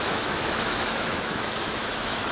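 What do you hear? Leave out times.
Steady rush of airflow over the onboard camera of a Bixler 2 foam RC plane in flight, mixed with the steady drone of its Turnigy brushless motor and 8x5 pusher propeller, with a low steady hum underneath.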